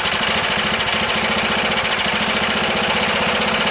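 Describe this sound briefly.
The small engine of a 1981 Toro Whirlwind push mower is running with no gasoline, on the gas from a can of chewing-gum remover spray fed by hand into its air intake, its speed wavering.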